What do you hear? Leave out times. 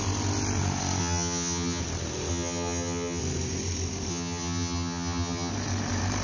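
Several racing go-kart engines at full throttle as a pack of karts laps the oval, their pitches shifting against one another.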